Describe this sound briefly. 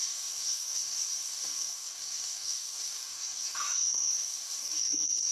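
Chopped tomatoes frying in oil in an aluminium kadai with a steady light sizzle.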